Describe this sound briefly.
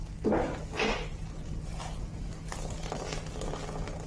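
Scattered knocks, clinks and scrapes of hand work at a lever-operated briquette press: a sawdust mix being scooped from a plastic tub and packed into the press's metal chamber.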